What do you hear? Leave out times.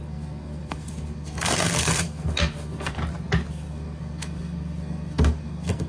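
A deck of tarot cards being shuffled by hand.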